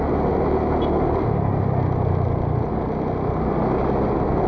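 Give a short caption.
Motor scooter engine running while riding, mixed with road and wind noise on the microphone.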